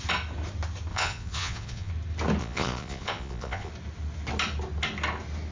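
Sharp metal clinks and knocks as a 3/4-inch wrench is handled and set onto the nut of an old master cylinder clamped in a steel bench vise. The clinks are scattered, about seven in all, over a steady low hum.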